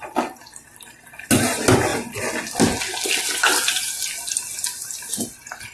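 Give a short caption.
Potato and semolina balls deep-frying in hot oil in a stainless steel saucepan.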